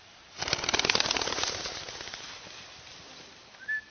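A homing pigeon's wings flapping rapidly as it is thrown and flies off, starting about half a second in, loudest around a second in and fading over the next two seconds. A brief high chirp near the end.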